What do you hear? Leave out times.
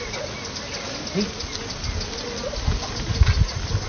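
Lakeshore ambience: small birds chirping in quick repeated notes over a steady high insect drone.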